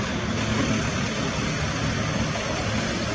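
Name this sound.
dump truck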